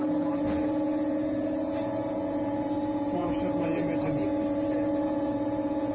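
Electric potter's wheel motor running with a steady hum while it spins a clay pot. Two brief knocks sound about half a second in and about three and a half seconds in.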